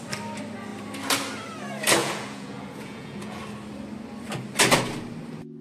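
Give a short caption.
Keycard-locked hotel door being unlocked and opened: a few sharp clicks and clunks of the lock, handle and door.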